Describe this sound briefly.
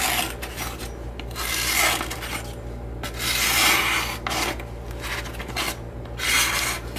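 Ontario Knife Company kukri's factory-sharpened 1095 carbon steel blade slicing through glossy magazine pages.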